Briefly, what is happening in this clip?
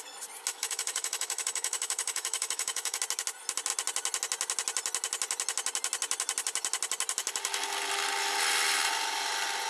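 Woodworking tool noise in stages.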